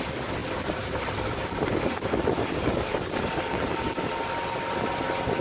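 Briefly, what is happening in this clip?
Pontoon boat's outboard motor running at a steady speed under way, with wind on the microphone and water rushing past the hull.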